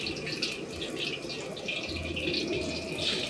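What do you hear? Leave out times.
A metal spatula stirs braised pork in a steel pan.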